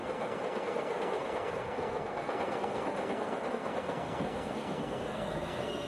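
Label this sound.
subway train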